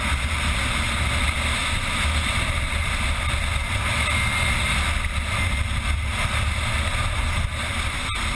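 Steady wind rush buffeting the microphone and low rumble of the wheels on hard cracked lakebed, heard from onboard a solid-wing land yacht under sail. A single sharp click about eight seconds in.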